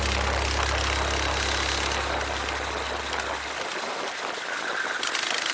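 Racing kart at speed heard from its onboard camera: engine and wind noise with a steady low drone that cuts off about three and a half seconds in.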